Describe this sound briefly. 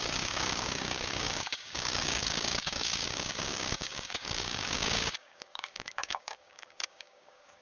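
A hand tool scraping a wooden staff in rapid, rough strokes, taking off bark and surface wood.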